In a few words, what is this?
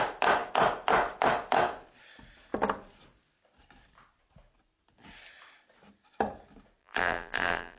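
mallet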